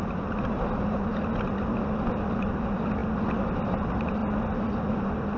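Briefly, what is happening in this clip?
JCB 55Z mini excavator's diesel engine running steadily with a strong low hum while it works.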